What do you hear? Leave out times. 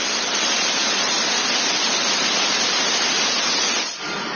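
4000 W laser cutter cutting 10 mm stainless steel plate.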